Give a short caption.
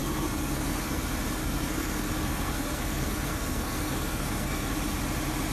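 Street sweeper's engine and working machinery running with a steady, unchanging drone, heard from inside the cab.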